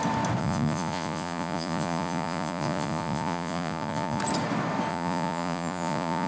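Outdoor background noise with faint light metallic clinks, typical of lineman climbing belts and gaffs shifting on wooden poles, and one slightly sharper tick about four seconds in. A faint steady tone sits under it.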